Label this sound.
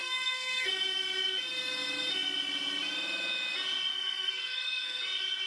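police siren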